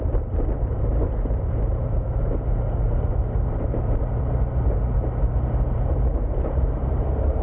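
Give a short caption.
Honda Vario 160 scooter's single-cylinder engine running at cruising speed, under a steady rumble of wind and road noise.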